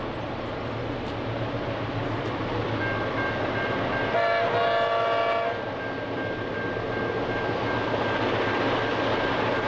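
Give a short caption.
A lash-up of five Clyde/EMD diesel locomotives, a 22 class leading four GM class units, hauling a loaded grain train, their engines running steadily as it approaches.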